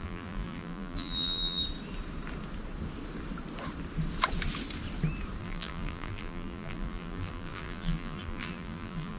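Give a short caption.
A steady, high-pitched insect chorus chirring without a break, with a few faint ticks and knocks scattered through it.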